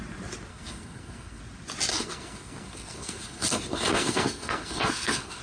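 Rustling of paper while someone searches for a paper pattern sheet: a brief rustle about one and a half seconds in, then a busier run of rustles and light knocks near the end.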